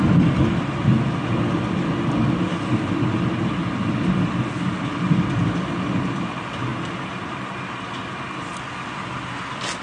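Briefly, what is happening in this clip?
Rolling thunder.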